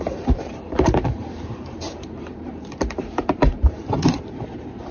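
Corrugated cardboard shipping box being opened by hand, its flaps pulled back: an irregular run of clicks and knocks from the cardboard, the loudest a little past three and a half seconds in.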